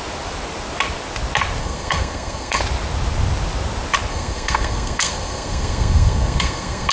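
Wood fire crackling: about nine sharp, irregular pops and snaps, spaced roughly half a second to a second and a half apart, over a low rumble.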